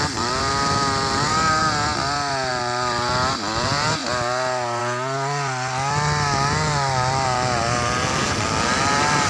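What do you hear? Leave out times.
Maestro CS6500L two-stroke chainsaw cutting through a log at high revs, its pitch wavering as the chain works under load.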